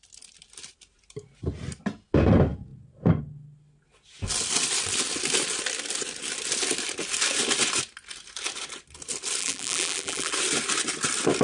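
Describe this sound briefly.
Plastic piping bag full of buttercream crinkling and rustling at length as it is handled and twisted.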